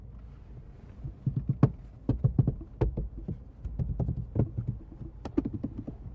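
Knuckles or fingers tapping and knocking on the Suzuki Swift's interior plastic trim, checking its quality. The knocks come in about four quick clusters of several hard taps each.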